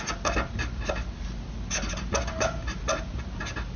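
Felt-tip marker writing on paper: faint, short, irregular scratching strokes as words are written by hand.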